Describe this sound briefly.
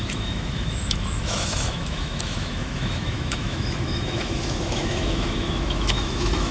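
A loud, steady low rumble runs under everything.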